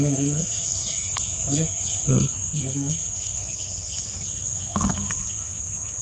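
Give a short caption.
Insects calling: a steady high drone with repeated trains of rapid ticking.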